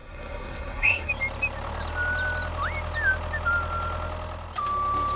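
A low, steady engine rumble, like an idling vehicle, with a few short chirping whistles over it; near the end a steady high beep starts.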